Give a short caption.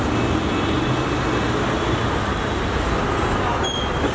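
Heavy street traffic: a city bus, cars and auto-rickshaws running close by, a steady dense mix of engine and road noise.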